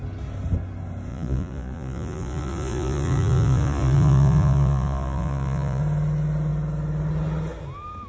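Engine of a lifted full-size Chevrolet SUV pulling under load as it climbs a steep dirt-and-gravel hill, its note stepping up slightly in pitch about two and a half seconds in and then holding steady. Two brief high rising-and-falling squeals near the end.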